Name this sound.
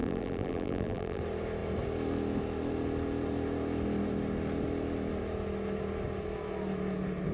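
motorcycle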